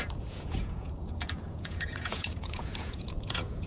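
Irregular light clicks and taps as a small redfish is swung in on the line and grabbed by hand, over a low steady hum.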